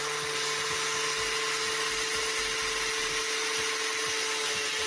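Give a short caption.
Angle grinder with a cutting disc running steadily, cutting a slot into a metal spoiler bracket.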